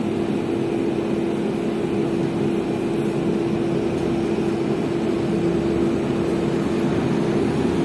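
Coin-operated 18 kg commercial tumble dryer running: a steady mechanical drone with a constant hum.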